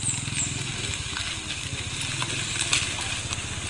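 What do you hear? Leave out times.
An engine running steadily, a low, even pulsing throb.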